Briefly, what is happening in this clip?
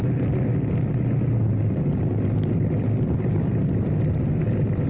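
Motorcycle engine running at a steady cruising speed while riding, with a dense low rushing rumble underneath.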